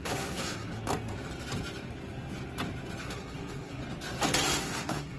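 Fish tape sliding and scraping through a camper's underbelly in several short rasps, the longest and loudest about four seconds in.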